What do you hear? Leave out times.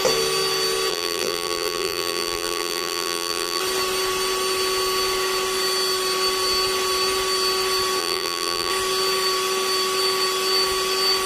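Scarlett electric hand mixer running at a steady speed, its beaters whisking a foamy mixture in a bowl, with a steady hum.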